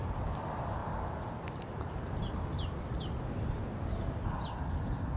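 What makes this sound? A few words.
goose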